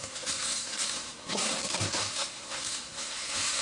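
Plastic cling film crinkling and rustling in irregular bursts as a cake layer is wrapped in it by hand.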